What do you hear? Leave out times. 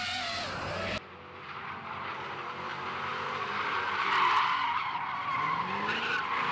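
Ford SN95 Mustang drift cars tandem drifting: engines revving up and down with tyres squealing.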